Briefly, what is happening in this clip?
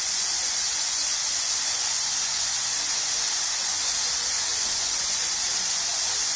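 Dandelion-hemisphere fountain nozzle spraying.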